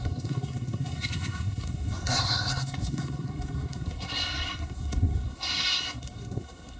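Three wavering goat bleats, each about half a second long, over the steady low running of a motorcycle engine that fades out partway through. A single thump just before the last bleat is the loudest sound.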